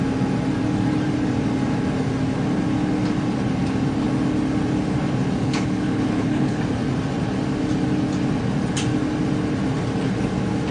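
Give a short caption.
Cabin noise of an Airbus A350 climbing after takeoff, heard inside the cabin by the wing: the steady roar of its Rolls-Royce Trent XWB engines and airflow.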